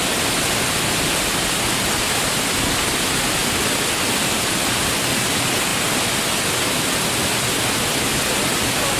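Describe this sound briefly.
Torrential rain pouring down in a dense, steady hiss that never lets up.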